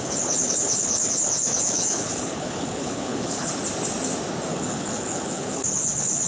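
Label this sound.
insect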